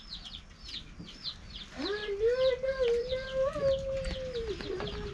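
Chickens: rapid high peeping, about four or five peeps a second, with a long drawn-out call held for about three seconds from about two seconds in.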